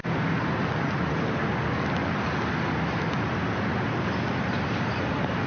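Steady street traffic noise: a constant low rumble under an even hiss, with no distinct events.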